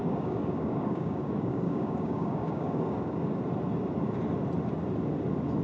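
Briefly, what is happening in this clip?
Seibu 001 series Laview electric train running at speed: a steady rumble of wheels on rail.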